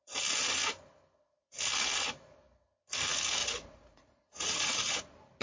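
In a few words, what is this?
welding arc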